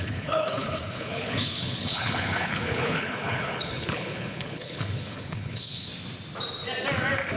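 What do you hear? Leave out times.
Live indoor basketball game: a basketball dribbled on the gym floor with repeated sharp bounces, sneakers squeaking, and players calling out without clear words, all echoing in a large gymnasium.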